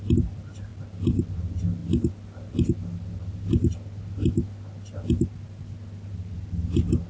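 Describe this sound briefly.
Computer mouse clicking.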